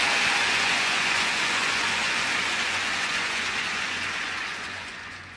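Arena crowd applauding, a dense steady clapping that dies away over the last second or so.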